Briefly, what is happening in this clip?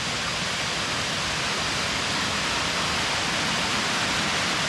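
Waterfall rushing steadily.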